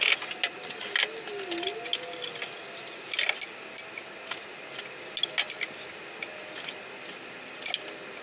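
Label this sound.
cordless drill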